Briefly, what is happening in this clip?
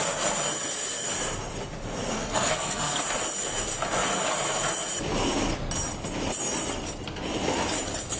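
Rotating barrel drum full of steel U-hooks, turned by a ring gear, with the hooks tumbling and clattering steadily inside it.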